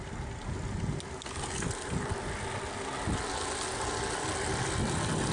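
Bafang BBSHD mid-drive e-bike motor running under load on a hill climb at pedal assist 5, a steady whine, with wind rumbling on the microphone as the bike moves.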